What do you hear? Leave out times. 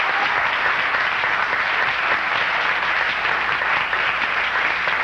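Audience applauding, a dense steady clapping that holds at one level throughout.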